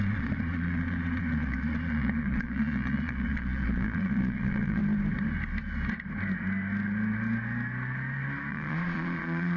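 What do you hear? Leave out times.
Austin Seven single-seater's small four-cylinder engine running hard, heard from the car itself.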